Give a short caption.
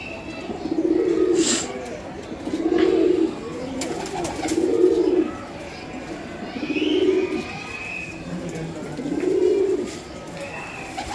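Pigeons cooing.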